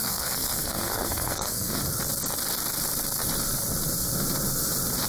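Steady hiss of wind and road noise with a low rumble underneath, as picked up by a dashcam microphone on a riding Suzuki Grasstracker Big Boy motorcycle. A single short click about a second in.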